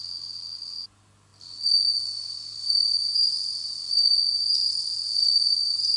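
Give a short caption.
Male suzumushi (Japanese bell cricket, Meloimorpha japonica) singing with raised wings.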